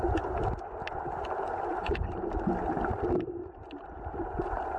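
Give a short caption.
Underwater sound picked up by a camera in a waterproof housing.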